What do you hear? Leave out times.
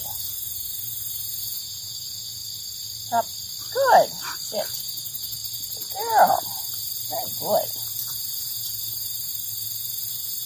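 A steady, high-pitched chorus of insects trilling.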